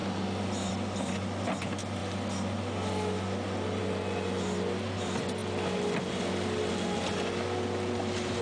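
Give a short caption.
JCB 170 skid-steer loader's diesel engine running steadily under load as the bucket digs and lifts dirt, with a whine that shifts in pitch as it works.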